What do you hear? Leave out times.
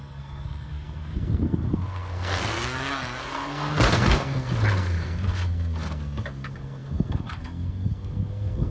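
Saturn sedan's engine running hard and revving up and down as it drives at a jump.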